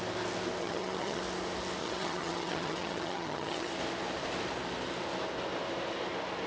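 Farm tractor's diesel engine running steadily as it drives. A low, even hum in the engine note fades out about halfway through.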